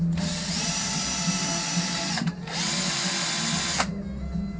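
Cordless drill spinning a bolt held in its chuck against a pad of wire wool, cleaning the rust off. The motor whine rises quickly to a steady pitch in two runs: a first of about two seconds, a brief pause, then a second that cuts off suddenly about four seconds in.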